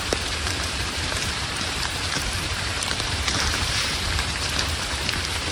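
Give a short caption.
Light rain falling on forest foliage: a steady soft hiss with scattered single drops ticking.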